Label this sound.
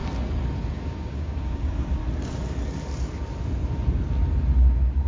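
train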